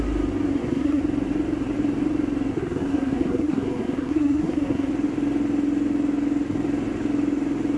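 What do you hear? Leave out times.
Senci SC6000i 6 kVA petrol inverter generator running at a steady speed with an even hum.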